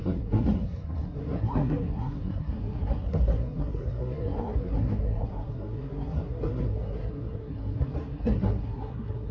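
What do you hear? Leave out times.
In-cabin running sound of a JR West 225 series 100 motor car.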